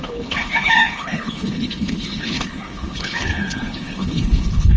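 Chickens calling in the background: short pitched calls about a second in and again later. Near the end comes a loud low rumble on the phone's microphone.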